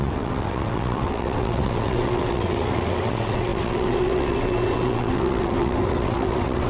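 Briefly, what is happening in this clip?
Class 170 Turbostar diesel multiple unit pulling into the platform.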